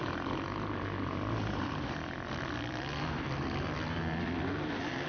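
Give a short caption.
Several motocross dirt bikes racing, their engines revving up and down in pitch as they overlap, loud and continuous.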